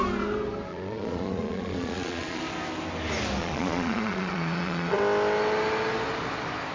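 Car engine revving, its pitch sliding down and then jumping sharply higher about two-thirds of the way through, before fading away near the end.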